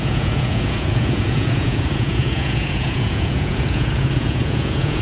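A vehicle engine idling nearby, a steady low rumble.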